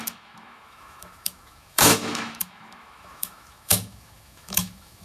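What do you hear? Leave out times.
Power Custom Grand Master custom revolver firing.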